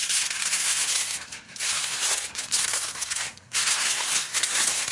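Aluminium foil crinkling and crumpling as it is folded up by hand around a rack of ribs. It starts suddenly and goes in three spells, with short pauses about 1.5 and 3.4 seconds in.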